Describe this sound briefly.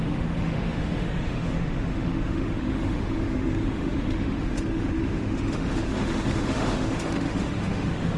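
Steady drone of a tractor engine and a Claas Jaguar forage harvester chopping corn, heard from inside the tractor cab.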